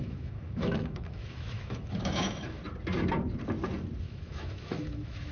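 Scattered light knocks and clatter with rustling, from gear being handled.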